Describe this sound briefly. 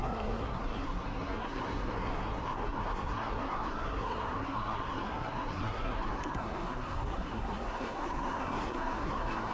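Steady wind rush on the microphone and tyre noise on wet pavement from an e-bike riding fast in pedal assist 5, with a steady hum running under it.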